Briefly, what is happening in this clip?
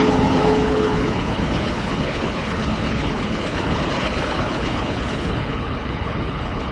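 Diesel locomotive passing with a container train.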